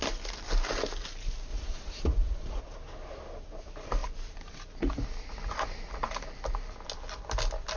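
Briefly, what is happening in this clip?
A box of trading cards and its foil pack being opened by hand: crinkling and tearing of wrapping, with scattered clicks and taps of cardboard.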